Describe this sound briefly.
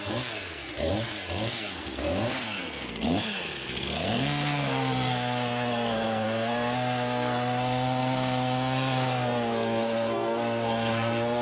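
Two-stroke gas chainsaw revved up and down several times.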